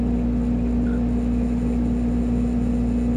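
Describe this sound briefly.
A steady machine hum with a constant low tone and a rumble beneath it, unchanging throughout.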